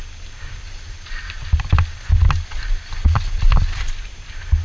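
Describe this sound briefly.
Banshee Darkside downhill mountain bike ridden fast over a rough dirt trail: steady wind rumble on the microphone.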